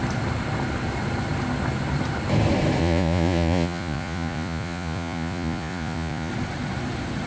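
Chicken sinigang broth boiling in a wok on an induction hob, under a steady machine hum. About two seconds in, a louder rushing noise starts abruptly, lasts just over a second and stops as abruptly.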